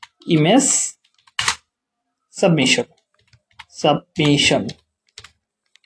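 Typing on a computer keyboard: a few scattered key clicks, the clearest about one and a half seconds in.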